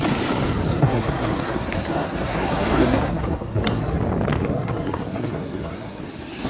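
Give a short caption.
Snowboards sliding and scraping over packed snow, with wind buffeting the microphone.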